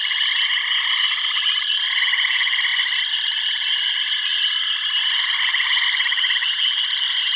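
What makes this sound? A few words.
frogs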